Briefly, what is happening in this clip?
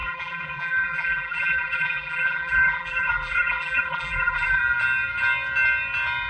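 Railroad crossing warning bells ringing continuously in rapid, evenly repeated strikes, signalling an approaching train.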